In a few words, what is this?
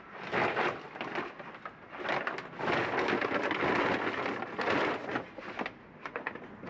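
sack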